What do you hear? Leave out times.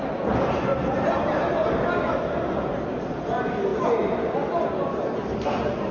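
Spectators at a boxing match shouting and calling out over one another, echoing in a large hall, with a few sharp knocks among the voices.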